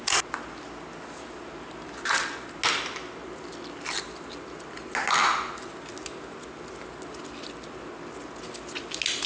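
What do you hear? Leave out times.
Slime being squished and pulled by hand: irregular wet clicks and pops, some in quick clusters, over a faint steady hum.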